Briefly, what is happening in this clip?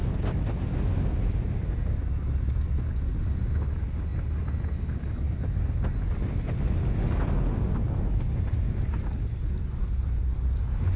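Wind buffeting the microphone of a camera mounted on the outside of a moving car: a loud, steady low rumble with no distinct events.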